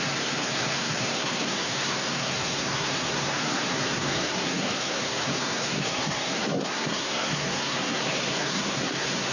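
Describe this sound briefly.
Heavy downpour on pavement: a steady, dense hiss of rain.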